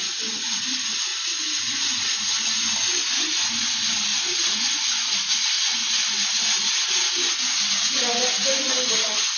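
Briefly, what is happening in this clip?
Stone pestle knocking and grinding in a stone mortar, a few sharp knocks among softer scraping.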